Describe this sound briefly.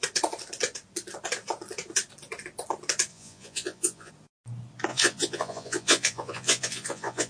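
Typing on a MacBook laptop keyboard.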